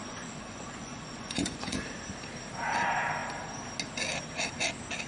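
Knipex Twin Grip slip joint pliers clicking as they are handled: two sharp metal clicks, a brief soft rushing sound, then a run of lighter metal ticks as the jaws and push-button pivot are worked.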